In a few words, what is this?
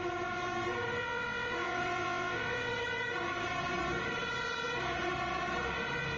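siren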